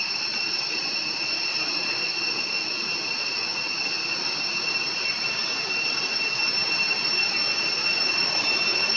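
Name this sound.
insects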